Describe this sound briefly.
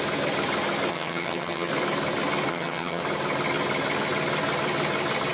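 An engine running steadily at an even speed, without revving.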